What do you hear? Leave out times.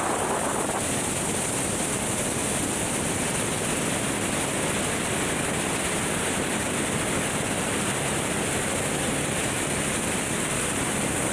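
Helicopter in flight: a steady rushing of rotor and engine noise mixed with wind on the microphone.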